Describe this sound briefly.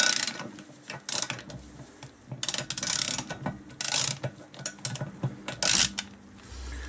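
Socket ratchet handle on a grip-type cylinder stud removal tool, swung back and forth over and over.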